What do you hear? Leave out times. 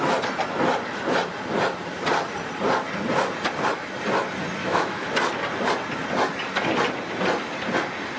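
Austerity 0-6-0ST saddle tank locomotive working hard up a gradient.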